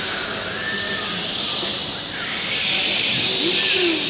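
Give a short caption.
A group of people making breathy, hissing air sounds with their mouths on a soundpainting conductor's cue, the hiss swelling and fading several times, with a few faint sliding pitched tones mixed in.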